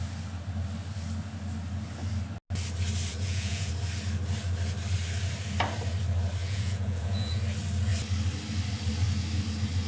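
Sliced eggplant sizzling in a wok while a silicone spatula stirs and scrapes it against the pan, over a steady low hum. The sound cuts out completely for an instant a little over two seconds in.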